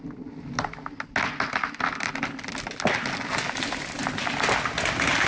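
A large felled conifer breaking at its hinge and going over: a run of sharp wood cracks and snaps from about half a second in, then a swelling rush of branches sweeping down through the neighbouring trees, with the heavy thud of the trunk hitting the ground just beginning at the very end.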